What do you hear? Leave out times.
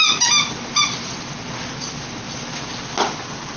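Squeaker in a plush dog toy squeaking in short high-pitched squeaks as an English Mastiff puppy chews it.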